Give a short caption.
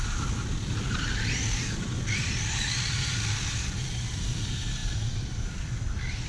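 Brushless electric motor of a 1/8-scale ZD Racing RC short-course truck on a 4S battery, whining up and down in pitch several times as it accelerates and slows. Under it is a steady low rumble.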